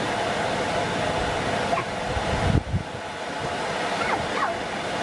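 Henry vacuum cleaner running, a steady whine of motor and rushing air, dipping briefly about two and a half seconds in.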